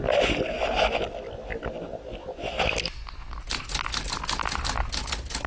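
Muffled rush of water and bubbles heard through an underwater camera as a swimmer plunges into the pool. About three seconds in, it changes abruptly to a rapid crackle of sharp clicks and splashes.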